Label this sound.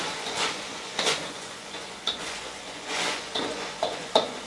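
wok stirring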